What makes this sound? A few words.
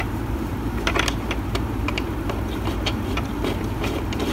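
alarm clock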